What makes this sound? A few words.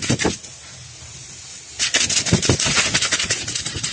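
air blow gun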